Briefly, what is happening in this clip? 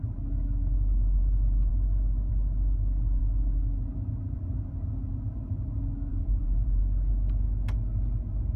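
Low, steady rumble of a Mercedes-Benz car driving on a snow-covered street, heard from inside the cabin.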